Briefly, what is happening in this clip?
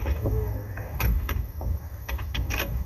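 Irregular clicks and knocks of a boat steering wheel being fitted onto its rotary helm shaft and worked by hand, over a steady low rumble.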